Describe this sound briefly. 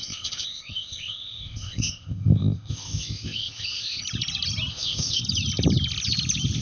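Domestic canaries singing: long, fast rolling trills and rapid chirps, nearly continuous, with a few brief pauses.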